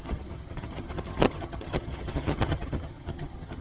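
Allen wrench clicking and knocking on the brake rotor disc bolts of a motorcycle front wheel as they are loosened, with one sharp metal click about one and a half seconds in, over a low rumble.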